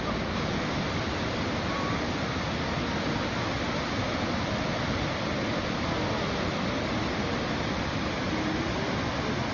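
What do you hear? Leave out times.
Water pouring over a curved, stepped river weir.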